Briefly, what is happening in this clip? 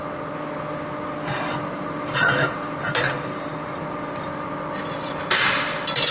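Steel plate being cut with a handheld power cutting tool in two long passes.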